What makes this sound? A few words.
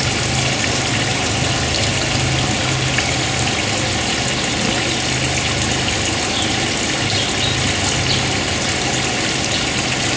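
water sprayer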